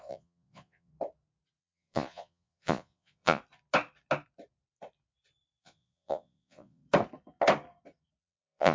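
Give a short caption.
Meat cleaver chopping through a raw duck carcass on a round wooden chopping block: about twenty sharp chops in uneven runs, with short pauses between them.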